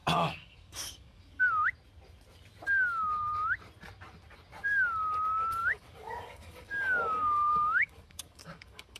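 A three-week-old Rottweiler puppy gives one short sharp yap, then four high whining calls in a row. Each call dips, holds steady and ends in a quick upward flick. Soft grunts come under the last two calls.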